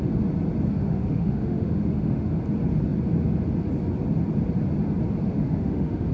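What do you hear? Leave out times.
Steady low rumble of an Airbus A319 airliner's engines and rushing air, heard from inside the passenger cabin during final approach.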